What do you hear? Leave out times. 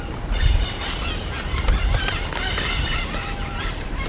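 A chorus of many short, overlapping honking animal calls, repeating throughout.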